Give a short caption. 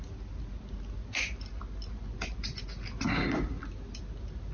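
Pruning snips cutting small branches off a young yew.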